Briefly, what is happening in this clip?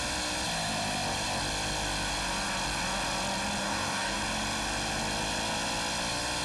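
Racing kart engine running at speed during hot laps on a dirt track, with wind noise on the helmet-camera microphone.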